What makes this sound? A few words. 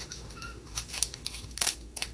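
toy wrapper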